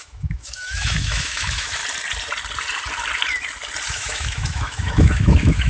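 Water pouring from a plastic can with a spout onto dry soil at the base of a young shrub. It starts as a trickle about a second in and grows louder near the end as the water splashes into a forming puddle.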